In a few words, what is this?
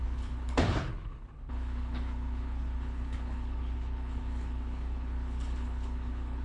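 sawmill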